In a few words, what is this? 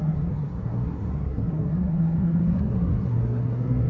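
vehicle engine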